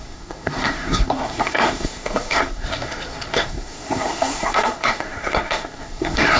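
Scattered light clicks and clinks of hand tools: a screwdriver working screws on a mobility scooter's tiller and tools handled among the spanners, with one sharper click a little under two seconds in.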